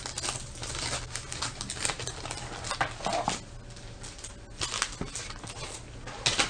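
Wax paper wrapper of a trading card pack crinkling and tearing as it is opened, with irregular rustles and clicks as the cards are handled.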